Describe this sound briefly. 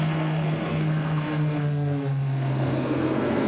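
Twin-engine propeller airplane making a low pass, its engines and propellers droning loudly with a steady hum.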